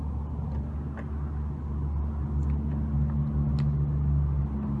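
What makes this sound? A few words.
car engine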